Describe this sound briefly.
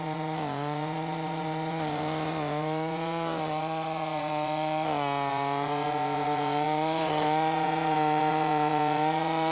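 Two-stroke chainsaw idling.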